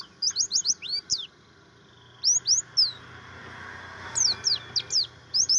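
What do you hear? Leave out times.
White-eye (pleci, buxtomi type) singing.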